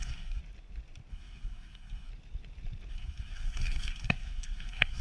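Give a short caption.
Radon Slide Carbon enduro mountain bike descending a rough dirt trail at speed: tyre noise on dirt and loose stones, with frequent sharp clicks and knocks as the bike rattles over bumps. Heavy wind rumble on the microphone.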